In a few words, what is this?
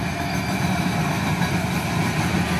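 train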